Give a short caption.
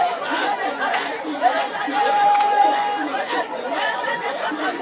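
A congregation praying aloud all at once, many voices overlapping in a steady loud babble.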